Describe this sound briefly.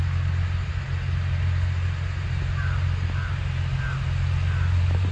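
Steady low rumble of a distant John Deere 5105 tractor's three-cylinder diesel engine, running under load while pulling a harrow.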